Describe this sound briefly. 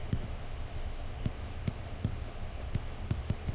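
Stylus pen tapping and clicking on a tablet screen during handwriting.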